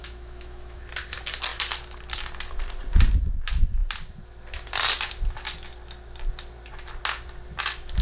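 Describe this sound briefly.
Wooden toy building blocks clacking against each other and the tiled floor as they are picked up, stacked and set down: irregular sharp clicks and knocks, coming in quick clusters.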